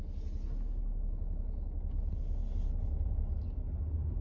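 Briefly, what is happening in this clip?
Steady low rumble of a car's engine and road noise heard from inside the cabin while driving.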